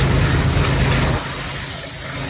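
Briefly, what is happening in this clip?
Diesel-electric freight locomotive engines running hard, a steady low drone with wind rushing over the roof, as the units pull a long loaded train uphill.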